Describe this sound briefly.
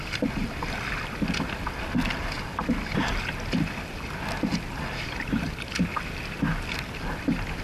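Water splashing and sloshing close around a paddled kayak, a steady run of small irregular splashes, heard through a GoPro sitting just above the waterline.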